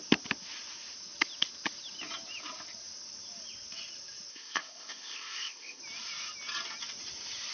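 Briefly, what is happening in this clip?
Scattered sharp knocks and light clatter of a hand saw and wooden sticks being handled on dirt ground.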